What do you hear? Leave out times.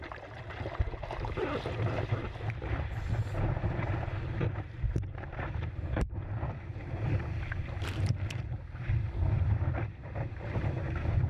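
Water rushing and splashing past a surfboard-mounted action camera as the board moves through the surf, with heavy wind buffeting on the microphone.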